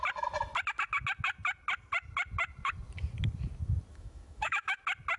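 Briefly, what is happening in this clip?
Wild turkey tom gobbling over and over.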